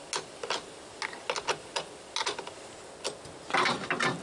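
Irregular sharp metallic clicks and clinks as cable ring terminals and terminal nuts are taken off the posts of deep-cycle batteries by hand, with a louder, longer clatter about four seconds in.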